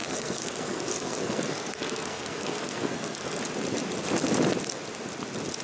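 Blizzard wind blowing steadily, buffeting the microphone, with a stronger gust a little after four seconds in and a few faint ticks over a hiss like rain.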